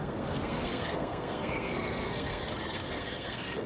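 Steady wash of surf and wind, with a Piscifun Carbon X II spinning reel being cranked as a hooked fish is reeled in.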